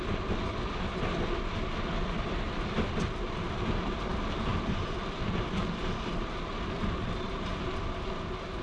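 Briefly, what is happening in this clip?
Steady rumble of travel along a street.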